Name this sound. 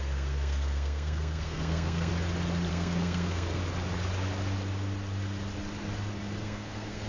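outboard motor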